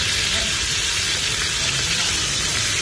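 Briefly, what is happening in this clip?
Whole fish frying in hot oil in a stainless steel pot.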